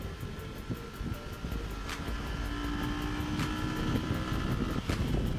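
Motorcycle riding at speed, its engine running under a heavy low rumble of wind on the onboard camera's microphone.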